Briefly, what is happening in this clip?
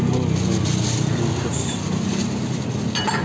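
Plastic bags rustling and dishes clinking, over a steady low rumble of engines.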